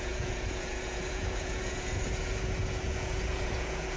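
Pickup truck engine running at low revs as the truck edges forward through deep, rutted snow. The rumble swells and eases, with a steady hum over it.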